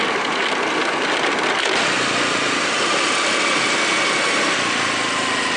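125cc scooter being ridden along a road: its engine runs steadily with a faint whine, under a steady rush of wind and road noise.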